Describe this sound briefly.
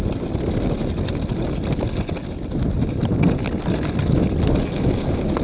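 Downhill mountain bike rolling fast over a loose stony trail: a constant low rumble from the tyres on rock, with many irregular sharp clicks and knocks as the bike clatters over stones, and wind buffeting the camera microphone.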